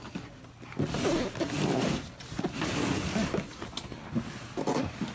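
Cardboard boxes being handled and slid against each other, with irregular rubbing, scraping and light knocks.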